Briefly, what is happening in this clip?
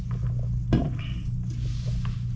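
An aluminium drink can is handled and set down on a table.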